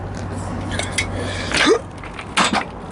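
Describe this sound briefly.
Metal hand truck clanking and rattling as a heavy carved log is stood upright off it.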